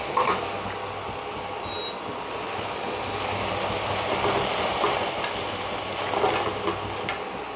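Manchuria sauce sizzling steadily in a hot pan as soya chunks are stirred into it, with a few light clicks of the spoon against the pan.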